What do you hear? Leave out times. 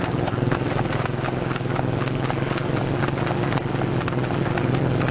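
Ghourgusti horse trotting fast on a paved road while pulling a two-wheeled cart: a quick, regular clip-clop of hooves on the hard surface, with a steady low hum underneath.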